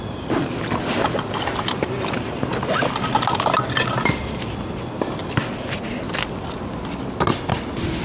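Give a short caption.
Rustling and clicking of a nylon gym bag being opened and rummaged through by hand.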